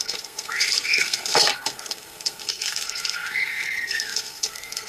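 A single sharp tap about one and a half seconds in, with faint high chirps in the background.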